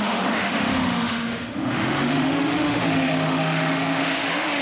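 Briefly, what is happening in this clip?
Mega truck and buggy engines revving hard at full throttle. The pitch climbs and drops again and again as the drivers accelerate and let off.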